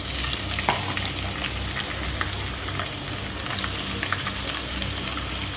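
Raw prawns sizzling in hot oil in a nonstick pan as they are dropped in by hand: a steady frying hiss with scattered crackles.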